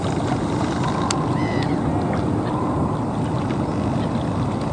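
Steady low rush of wind and lapping lake water, with one sharp click about a second in.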